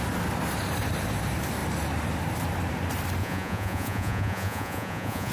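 Steady low rumble of wind buffeting the phone's microphone outdoors, with a few faint brief rustles in the second half.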